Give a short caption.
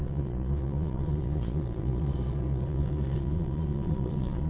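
Inside a moving city bus: the engine's steady low drone, with a faint whine and occasional knocks and rattles from the bodywork.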